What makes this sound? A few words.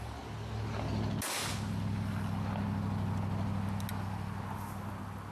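shotgun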